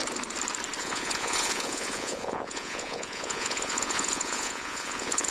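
Mountain bike descending a loose dirt and gravel trail: tyres crunching and skittering over the stones, with the bike's chain and components rattling continuously.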